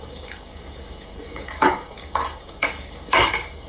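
Metal spoon clinking and scraping against a ceramic rice bowl: four sharp clinks in the second half, the last the loudest.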